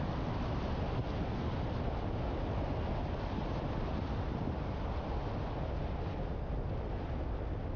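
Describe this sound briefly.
Car driving along a road: steady road and wind noise with a deep rumble.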